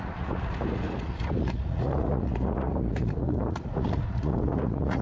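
Stunt scooter rolling over concrete: a steady low rumble from the wheels, with irregular sharp clicks and knocks from the scooter rattling and the wheels crossing the slab joints.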